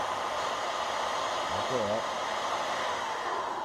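Corded electric drill running steadily at speed, spinning an aluminium arrow shaft in its chuck while a rolled tube of sandpaper is worked inside the shaft. The motor winds down near the end.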